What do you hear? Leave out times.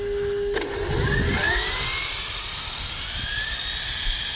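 Traxxas Slash 4x4 RC truck on a 3S LiPo launching from a standstill.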